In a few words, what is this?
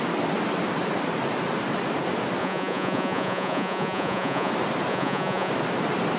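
waterfall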